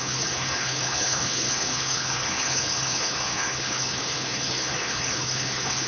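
Cotton candy machine running: a steady motor hum with a high hiss as the spinning head throws out sugar floss very fast.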